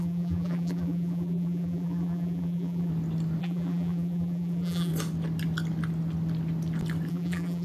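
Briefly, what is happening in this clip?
Close-up eating sounds from a seafood boil of snow crab, sausage and corn: chewing and lip smacking, heard as scattered short clicks.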